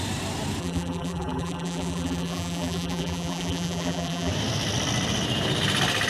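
A large vehicle's engine running steadily amid street traffic noise, with a higher hiss swelling briefly about five and a half seconds in.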